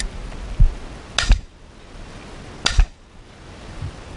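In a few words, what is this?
shotgun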